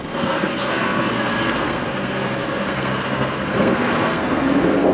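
A motor vehicle's engine running under steady noise, its pitch rising about three and a half seconds in.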